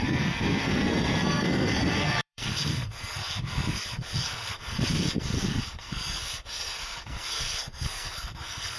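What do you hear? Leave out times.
A corded handheld power tool runs against a wooden boat hull, its motor pitch dipping and rising as it bites into the wood.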